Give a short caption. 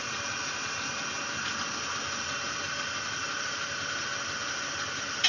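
A steady machine hum with hiss runs throughout.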